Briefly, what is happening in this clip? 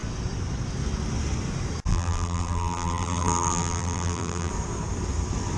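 Steady rumble of motorcycle engine and road noise while riding through city traffic, with several short vehicle horn toots.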